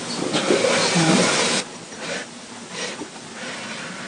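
A Mac Pro tower's aluminium case scraping and rubbing as it is slid across a desk, with clothing rustle. The noise cuts off abruptly about two seconds in, leaving a few faint knocks.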